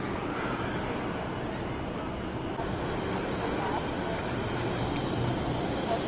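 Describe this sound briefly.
Roller coaster station ambience with voices in the background.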